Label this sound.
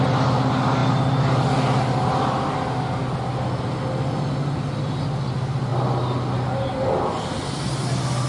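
engine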